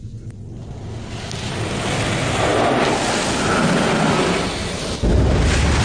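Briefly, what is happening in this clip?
Automatic car wash heard from inside the car's cabin: water spray and wash brushes rushing over the body and glass in three surges, with two quieter lulls between them.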